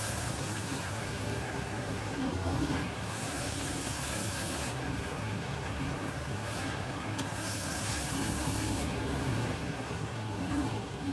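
The 1968 MCI 5A bus's Detroit Diesel 8V71 two-stroke V8 diesel running steadily, with a high rush of air hiss that comes and goes several times.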